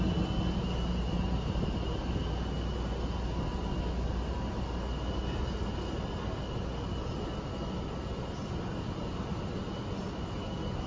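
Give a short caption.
CTA 5000-series rapid-transit cars rolling slowly into the platform and stopping: a steady rumble and running noise with a thin, steady high-pitched tone, easing off a little in loudness.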